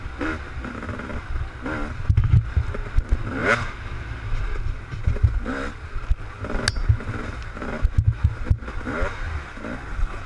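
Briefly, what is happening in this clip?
Two-stroke KTM 250 XC dirt bike engine being raced, its pitch rising and falling sharply as the throttle is worked on and off through the corners and jumps, with frequent knocks and rattles from the bike over rough ground.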